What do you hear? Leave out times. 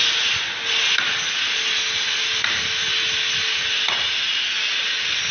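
A power tool running, its loud hiss dropping out briefly several times over a steady whine.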